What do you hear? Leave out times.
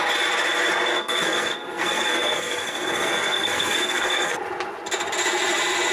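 Chisel scraping a spinning wooden spindle on a small homemade aluminium lathe.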